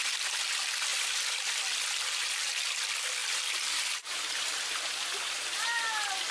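Small stream splashing over mossy rocks with a steady rush of water. It breaks off for a moment about four seconds in and then carries on slightly quieter.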